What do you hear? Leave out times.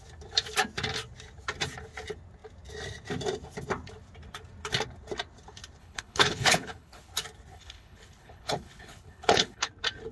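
Black plastic crankcase filter (oil separator) housing being worked up into place under a diesel engine: irregular knocks, clicks and rubbing of plastic against the metal block, hoses and wiring as it is maneuvered, a fiddly fit.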